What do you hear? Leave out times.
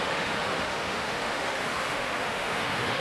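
Ocean surf washing onto a sandy beach, a steady rush of breaking waves.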